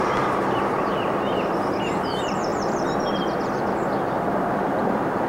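A songbird chirping, with a quick trill, in the first half, over a steady hum of distant road traffic.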